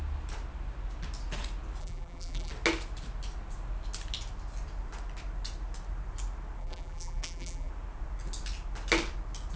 Utena, Lithuania, abandoned soviet barrack
raindrops in abandoned soviet barracks